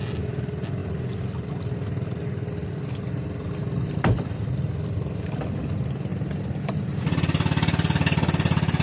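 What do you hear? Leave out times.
Outrigger fishing boat's engine running steadily, with scattered small clicks and knocks.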